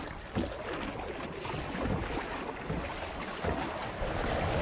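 Choppy sea water sloshing and splashing against a sea kayak's hull and the rock sides of a narrow channel, with wind buffeting the microphone; it grows louder near the end.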